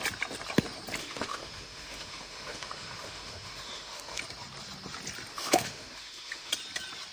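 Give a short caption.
Wild boar eating wet feed from a bowl, with more feed scooped in from a bucket.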